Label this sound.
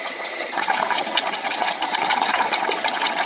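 cooking food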